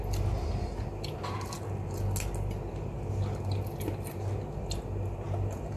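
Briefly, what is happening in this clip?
Close-up eating sounds: chewing and small wet mouth clicks as chicken adobo is pulled off the bone by hand and eaten.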